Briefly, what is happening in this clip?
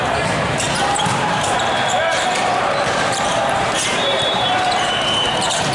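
A volleyball rally in a large, echoing sports hall: sharp smacks of hands on the ball and sneaker squeaks on the court, over a constant chatter of many voices from the surrounding courts and spectators.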